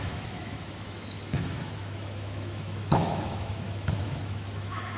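Volleyball struck four times in a rally, sharp hits a second or so apart, each echoing in the large hall, over a steady low hum.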